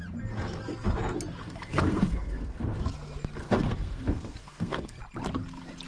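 Water slapping against the hull of a boat at anchor, in irregular surges and knocks, over a steady low hum.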